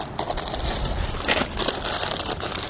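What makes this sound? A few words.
plastic bag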